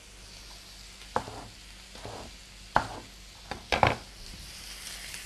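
A kitchen knife cuts a green capsicum on a wooden cutting board, giving a handful of separate knocks spread over a few seconds. Behind them is a faint steady sizzle of carrots, potatoes and tomatoes frying in butter on a grill pan.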